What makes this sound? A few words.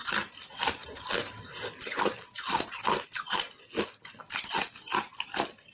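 ice chewing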